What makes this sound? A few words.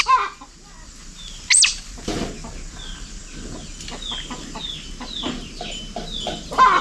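otter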